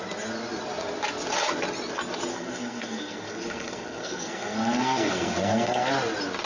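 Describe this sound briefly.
Sharp clicks and knocks of a wooden marking gauge and a metal pen being handled and set down on a wooden board.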